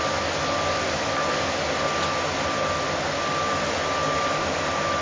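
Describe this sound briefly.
Steady rush of a restaurant gas range and kitchen ventilation, with cauliflower sizzling in a sauté pan over a high gas flame. Underneath is a low hum, with a thin whine that keeps breaking in and out.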